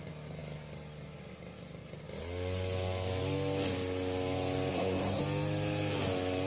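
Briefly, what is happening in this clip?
Two-stroke petrol string trimmer (brush cutter) idling.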